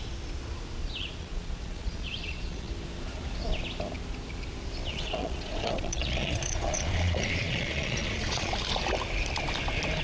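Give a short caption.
Outdoor ambience on the water.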